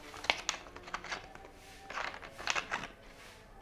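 Scissors snipping through a stiff clear plastic (mika) template sheet along a marked line. A string of short, sharp snips with crackles of the plastic.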